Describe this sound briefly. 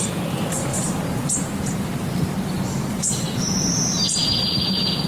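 Birds chirping.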